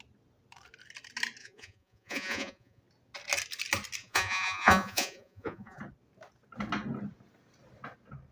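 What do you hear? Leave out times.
Small plastic toy railway wagon being taken apart and put back together with a screwdriver: scattered light clicks and taps of plastic parts and the metal tip.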